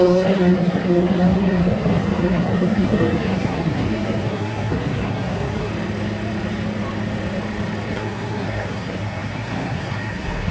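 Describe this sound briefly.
Several 2.5-litre class racing hydroplanes running flat out together: a loud, steady engine drone over a hiss.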